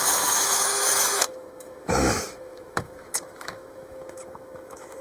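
Cordless die grinder with a small wire wheel running against a stainless steel exhaust pipe, a steady high whirring grind that cuts off about a second in. A short low sound and a few light clicks follow as the tools are handled.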